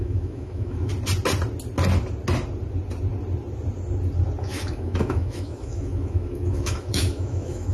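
Metal kitchen tongs clicking and tapping against a plastic food tray while marinated chicken pieces are turned in their sauce: a scattering of short, sharp clicks, loudest about one and a half seconds in, over a low steady hum.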